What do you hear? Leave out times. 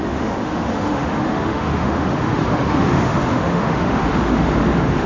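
City street traffic.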